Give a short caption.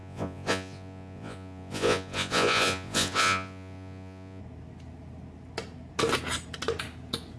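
Spoon scraping and knocking against a plastic blender jar as ground chicharrón paste is emptied out, in irregular clusters of scrapes and clatter with several louder knocks.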